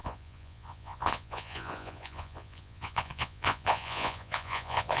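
Scissors snipping through paper in a series of short, irregular cuts along a folded line.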